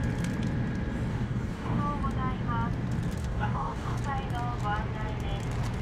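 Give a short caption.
Steady low rumble of a Shinkansen bullet train running at high speed, heard from inside the passenger cabin.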